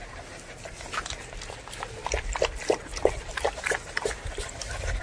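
Seven-week-old bernedoodle puppy making a string of short, soft sounds, starting about half a second in, over a low rumble.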